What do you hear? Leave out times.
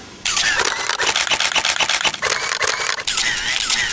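Rapid bursts of camera shutter clicks, many in quick succession, broken by two short pauses.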